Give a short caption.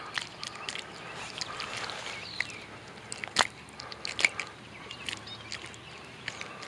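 Scattered sharp clicks and crackles from handling a small largemouth bass and its fishing line and tackle, with short, high, falling chirps in the background.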